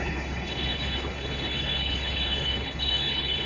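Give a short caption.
Steady low rumbling background noise.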